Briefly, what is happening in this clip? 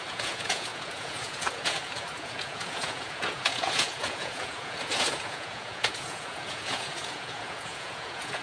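Steady rush of a nearby river, with plant stems being broken and cut in the undergrowth.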